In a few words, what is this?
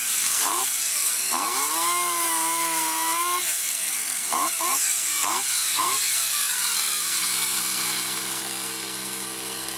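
pole saw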